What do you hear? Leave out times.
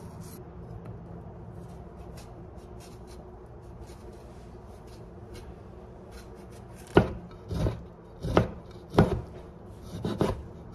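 Chef's knife mincing lemon on a wooden cutting board.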